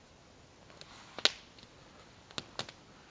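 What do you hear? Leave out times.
Small wood campfire crackling with scattered sharp pops.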